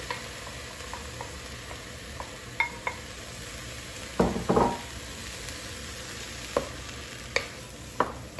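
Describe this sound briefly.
Chopped tomatoes, jalapeño and green pepper sizzling as they are scraped from a bowl into a pot of hot oil and browned onions and stirred with a wooden spoon.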